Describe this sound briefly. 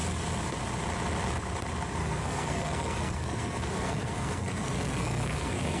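Hyundai Atoz exhaust idling steadily, heard right at the tailpipe as a loud, even low rumble.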